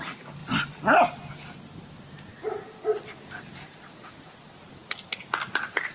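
Small dogs at play: one loud bark about a second in, softer whining sounds around three seconds in, and a run of quick sharp clicks near the end as they tussle.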